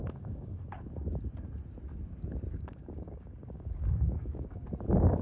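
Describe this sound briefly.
Footsteps on asphalt and people talking.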